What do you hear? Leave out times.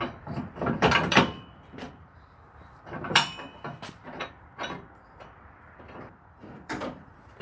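Steel square-tube crane base clanking and knocking against a pickup's trailer-hitch receiver as it is slid in and fitted.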